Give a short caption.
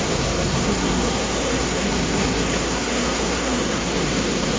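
Gas engine of a Wood-Mizer LT15 Wide bandsaw mill idling.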